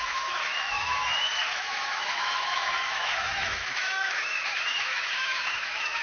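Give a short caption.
A live audience applauding steadily, with high wavering whistles from the crowd over the clapping.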